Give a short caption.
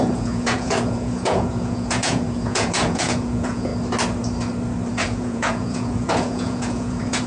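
Raindrops striking the studio roof.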